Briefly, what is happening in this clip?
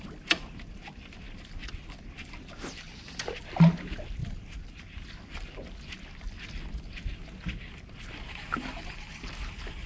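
Small waves lapping and sloshing against the hull of a small fishing skiff.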